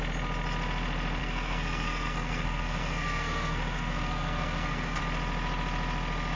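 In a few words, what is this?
tractor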